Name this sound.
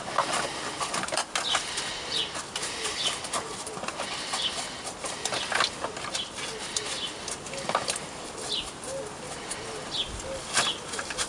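plastic tub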